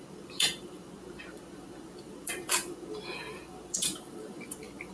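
Crab leg shell cracking and snapping as the meat is picked out by hand, together with eating sounds: a handful of short, sharp clicks scattered a second or so apart.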